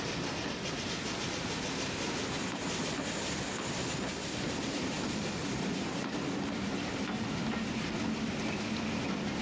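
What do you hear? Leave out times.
Rebuilt Bulleid Battle of Britain class 4-6-2 steam locomotive no. 34053 moving slowly past close by, with steam hissing from its cylinders.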